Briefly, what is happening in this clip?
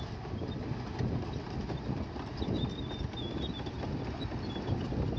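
Bulldozer at work pushing rock: a steady low rumble with continual irregular clattering and crunching of stone.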